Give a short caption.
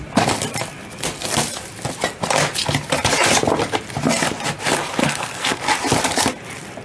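Trading card packs being handled and opened.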